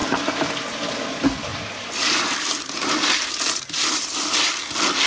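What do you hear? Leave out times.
A toilet flushing again and again with cereal in the bowl: several separate stretches of rushing, gurgling water, each starting and stopping abruptly.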